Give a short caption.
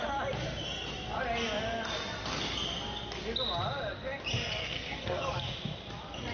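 Badminton in a large echoing gym: sharp racket strikes on shuttlecocks from several courts, short high squeaks of sneakers on the hardwood floor, and players' voices carrying around the hall.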